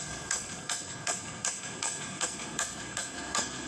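Hammer tapping a chisel into a wooden log while carving: a steady run of sharp, evenly spaced strikes, about two and a half a second.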